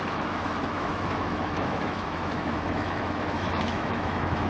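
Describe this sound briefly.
High-reach demolition excavator at work: a steady engine drone under a dense crunching and rattling as its attachment breaks into concrete and debris clatters down.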